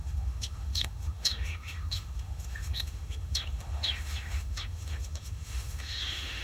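Baby monkey giving a string of short, high-pitched squeaks, some falling in pitch, over a steady low rumble.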